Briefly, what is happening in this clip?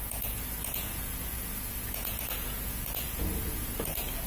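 Computer mouse and keyboard clicking.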